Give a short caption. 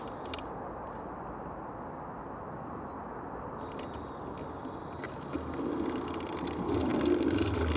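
Bicycle in motion on a path, heard through a bike-mounted microphone: a steady rumble of tyre and wind noise.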